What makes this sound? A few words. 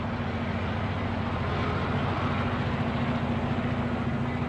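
model train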